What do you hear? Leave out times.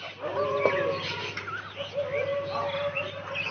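Several birds chirping and calling, short high chirps mixed with a few longer, lower held calls, over a steady low hum.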